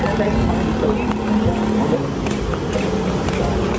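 City street traffic: a vehicle engine hums steadily for about the first two seconds over a constant background of traffic noise and distant voices.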